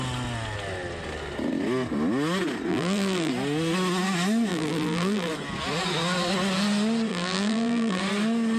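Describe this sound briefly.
A 125cc motocross bike's engine heard close up on board, revving up and falling off again and again as the rider works the throttle and shifts around the track.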